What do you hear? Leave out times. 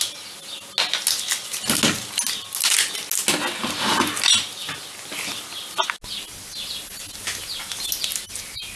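Scattered small plastic clicks, taps and scrapes as a mechanical keyboard's keycaps and Cherry MX switch parts are pried out and handled with tweezers and gloved fingers. The clicks come in uneven clusters, with a few sharper ones standing out.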